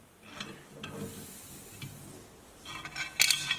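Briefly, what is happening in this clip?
Small metal parts handled on a wooden workbench: washers and nuts clinking, a nut threaded onto a bolt, and an adjustable wrench fitted to a nut on a zinc-plated steel suspension plate. Irregular clicks and clinks, some ringing briefly.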